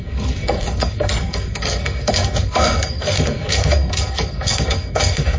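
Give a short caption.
Hand ratchet and socket clicking in irregular runs of quick clicks as M6 hex bolts are tightened into a steel bar set, with an occasional sharper metal clink.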